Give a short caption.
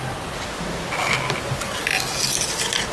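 Watch-battery blister pack being peeled open and handled.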